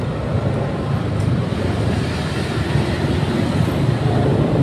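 Motorcycle riding along a road: steady engine and wind noise on the rider's microphone, growing slightly louder toward the end.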